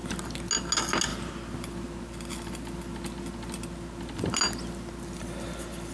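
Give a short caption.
A few separate metallic clinks and taps of a wrench on a straight grinder's spindle nut as it is tightened down onto the grinding wheel, crushing the rubber washers.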